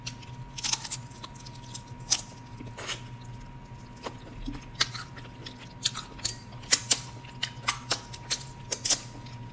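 Close-miked chewing of battered fried seafood: irregular sharp crunches and wet mouth clicks, more frequent and louder in the second half. A faint steady electrical hum runs underneath.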